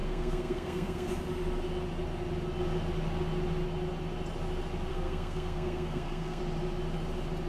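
DAF XF 480 truck's six-cylinder PACCAR MX-13 diesel running at steady revs during slow manoeuvring.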